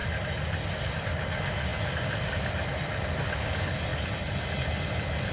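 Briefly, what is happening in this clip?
Case IH 8230 combine harvester running while harvesting barley: a steady low machinery drone with a faint hum, growing gradually louder as the machine comes closer.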